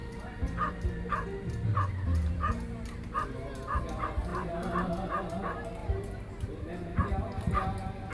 Sound of holiday and leisure tourists and residents, Dog, child, Binaural recordings
Bali District, New Taipei City, Taiwan, 1 July, ~17:00